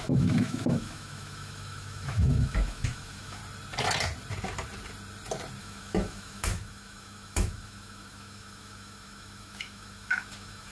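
Kitchen handling sounds: scattered knocks and sharp clicks of a saucepan and utensils being handled, loudest about half a second to half a second in. A faint steady hum runs beneath them.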